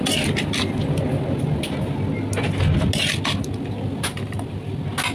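Metal spatula clinking and scraping against an aluminium wok while cooked sambal is scooped out onto a plastic scoop: a series of sharp clicks, with a dull knock about two and a half seconds in.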